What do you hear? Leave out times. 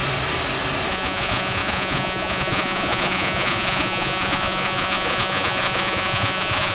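Jet airliner engines running loud and steady, with a strong low hum under a broad rush.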